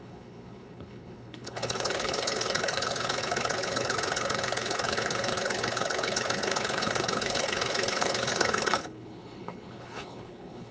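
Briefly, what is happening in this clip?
Singer 221 Featherweight sewing machine running with a pinking attachment chopping a zigzag edge into thin silk lining.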